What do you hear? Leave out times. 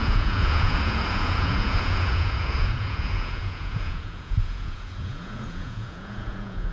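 Jet ski engine running hard, its pitch rising and falling with the throttle, under heavy wind buffeting on the helmet microphone. A few sharp knocks, such as the hull slapping down onto the chop, come through.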